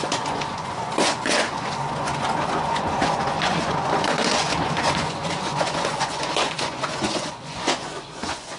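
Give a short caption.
Cardboard shipping box being cut and pulled open by hand: packing tape and cardboard flaps scraping and crackling.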